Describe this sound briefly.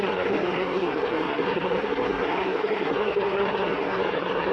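A steady mechanical whirring hum over hiss, with a few faint held tones, unchanging throughout.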